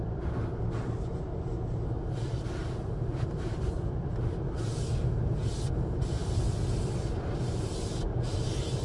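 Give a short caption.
Automatic car wash heard from inside the car: water spraying and hissing against the windshield and roof.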